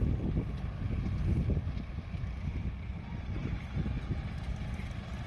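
Diesel engines of an excavator and a farm tractor running, a steady low rumble, while soil is loaded into the tractor's trolley.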